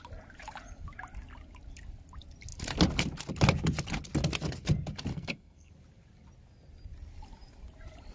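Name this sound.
water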